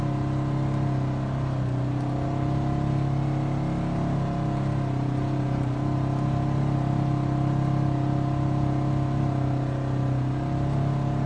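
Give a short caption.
Engine of a side-by-side off-road vehicle running at a steady speed, heard from the seat, with a constant drone that shifts slightly in pitch a few times as the throttle changes.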